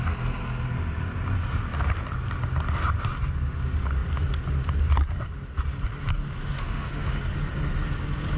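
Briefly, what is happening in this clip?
Snowmobile engine running steadily, with wind noise on the microphone.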